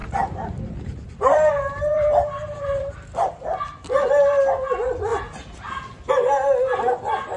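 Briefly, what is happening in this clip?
A dog howls in three long drawn-out cries, each dropping slightly in pitch, after a few short yips.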